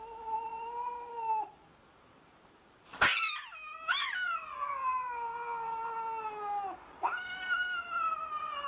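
Domestic cat yowling in three long drawn-out calls that sink slowly in pitch; the second starts with sharp upward swoops. It is a defensive caterwaul from a cat standing with its back arched.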